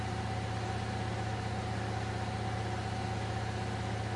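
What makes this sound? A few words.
motor hum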